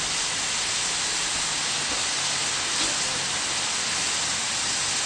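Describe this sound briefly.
T3 class steam locomotive No. 563, standing in steam, hissing steadily.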